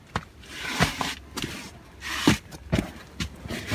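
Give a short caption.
Plastic bags and wrappers rustling and crinkling as a pile of junk is handled, with scattered clicks and knocks from objects being moved.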